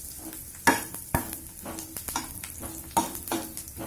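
Cumin seeds, a bay leaf and a dried red chilli sizzling in hot ghee in a stainless steel pan, stirred with a steel ladle that clinks and scrapes against the pan many times, loudest about a second in.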